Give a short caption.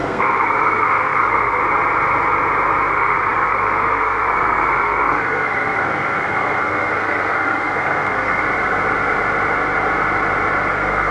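Amateur radio receiver hiss from a speaker: a steady band of static with no signal heard.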